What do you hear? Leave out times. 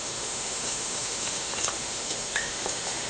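Panko-breaded baby corn deep-frying in hot oil in a cast-iron skillet: a steady bubbling hiss with scattered sharp crackles and pops.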